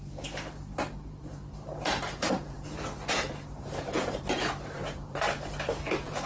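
Long cardboard tripod box being handled and opened: a string of short knocks and rustles, about one a second, as the box is turned and tapped against the wooden table and its end flap is worked open.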